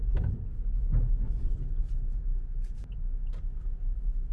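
Toyota Fortuner driving, heard from inside the cabin: a steady low rumble with a few scattered knocks as its tyres roll over a steel ferry ramp.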